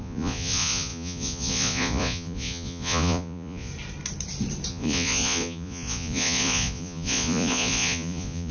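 Tissue paper and packing cloth rustling and crinkling in a cardboard shoebox as a sneaker is handled and turned over, with a couple of soft thumps. The loudest thump comes about four and a half seconds in.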